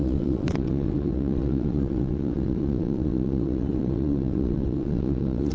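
Steady cabin noise of a Boeing 737-300 in flight, the drone of its CFM56-3 engines and rushing air heard from a seat over the wing, with a few faint clicks.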